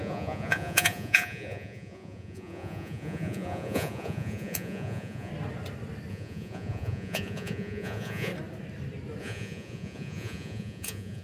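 Light metallic clinks and clicks of pliers against steel drum-brake parts, the shoe, springs and backing plate, as a brake shoe and its spring are fitted. The clinks come singly and irregularly, with a quick cluster of several about a second in.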